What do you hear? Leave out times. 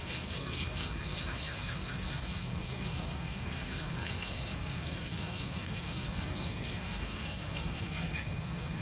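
Insects trilling continuously at one high pitch, with a few short chirps now and then over a steady low background rumble.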